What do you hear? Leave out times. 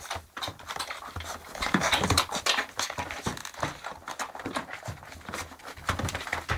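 Fifteen-day-old Great Dane puppies making small noises and moving about.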